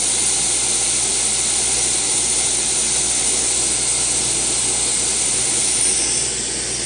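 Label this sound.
hiss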